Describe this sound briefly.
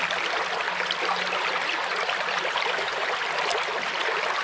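Shallow brook water running steadily over rocks in a riffle, heard close up.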